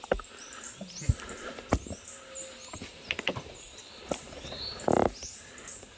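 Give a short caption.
Wild birds chirping and calling in tropical woodland, many short high notes.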